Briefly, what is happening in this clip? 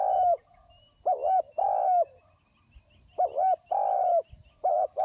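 Spotted dove cooing: short phrases of two or three low coos, repeated over and over with brief pauses between them.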